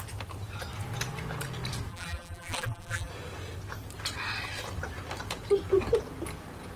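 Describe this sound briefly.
Close-miked eating sounds: chewing, lip smacks and scattered sharp clicks as roasted chicken and rice are eaten by hand.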